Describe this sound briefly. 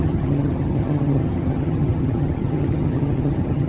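Steady low rumble of a semi truck's diesel engine, with a constant hum underneath.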